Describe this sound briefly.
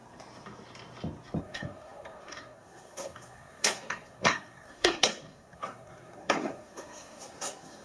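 Hammer knocks and the clatter of small metal engine parts being handled on a workbench, against a cast engine base on wooden blocks.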